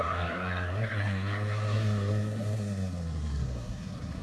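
Car engine revving hard as the car drifts, with tires squealing on the pavement over the first couple of seconds. The engine note then falls in pitch and the squeal fades as the car comes off the throttle close by.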